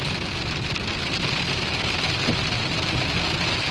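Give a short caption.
Pea-size hail and rain pelting the car's roof and windshield, heard from inside the cabin over the low rumble of the moving car.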